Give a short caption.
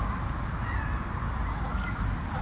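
Scattered short, faint bird calls from a flock of waterfowl and park birds, over a steady low rumble.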